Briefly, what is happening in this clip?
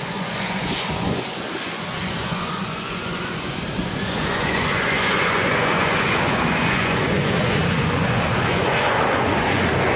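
Airliner's engines, loud.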